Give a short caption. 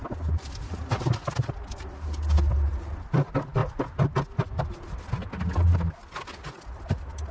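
Clattering knocks of sticks, wood and bricks being picked up and tossed as yard debris is cleared, in several bursts of quick clacks.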